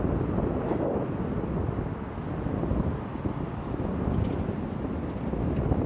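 Wind rushing over the microphone of a bicycle-mounted camera while riding at speed: a steady, rough noise with no breaks.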